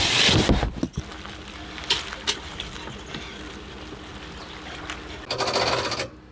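A heavy plastic storage tote set down on an aluminium bass-boat deck: a couple of loud thumps with rustling handling noise between them. After that come a few faint clicks and a short rattling burst near the end.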